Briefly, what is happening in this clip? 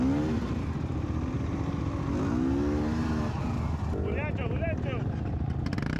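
Beta 200 RR's two-stroke engine being ridden at low speed, its pitch rising and falling over and over with the throttle.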